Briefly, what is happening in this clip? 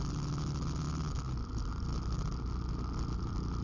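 Honda Transalp V-twin engine running while riding on the road, with wind and road noise and clicking from a rattling camera mount.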